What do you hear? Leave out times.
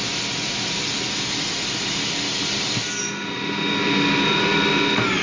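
ELGI E05en rotary screw compressor running with a steady whine.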